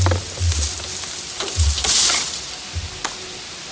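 Rustling and crackling of uprooted tomato plants, dry stems and leaves, being tossed into a wooden compost bin. There is a louder rustle about two seconds in and a single sharp click a second later.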